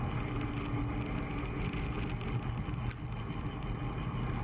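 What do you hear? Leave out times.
Steady wind rush over the microphone of a camera riding on a moving road bicycle, with frequent small knocks and rattles from the road.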